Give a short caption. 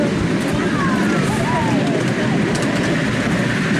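Steady rumble of a ride-on miniature railway train running along its track, with faint clicks now and then from the wheels.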